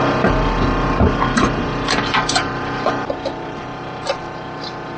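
Sharp clicks and light taps of a thermostat and its brass probe being handled and pushed into the element flange of a Quick 40-litre boat water heater, most of them in the first three seconds, over a steady background tone.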